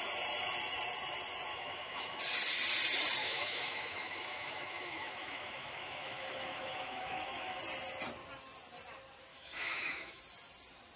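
Steam locomotive hissing steam: a steady hiss with one loud burst about two and a half seconds in. The hiss then dies down and gives way to two shorter bursts near the end.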